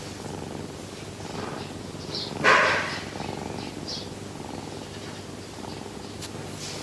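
A brown tabby-and-white kitten purring steadily and softly, close to the microphone. A brief louder rustling noise cuts in about two and a half seconds in.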